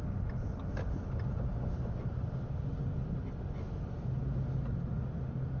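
Ford S550 Mustang running on the move, heard inside the cabin: a steady low engine and road rumble with a faint hum, and a single light click about a second in.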